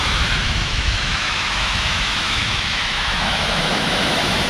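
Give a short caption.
The Cascade du Rouget's two falls pouring down a rock face onto stone: a steady rush of falling water with a deep rumble underneath.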